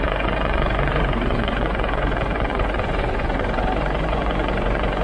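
Jeep engine running steadily, a constant low hum under a dense mechanical rumble.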